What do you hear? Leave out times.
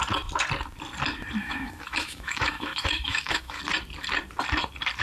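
Close-miked mouth sounds of someone eating spicy braised chicken: steady chewing and biting, with dense wet clicks and smacks.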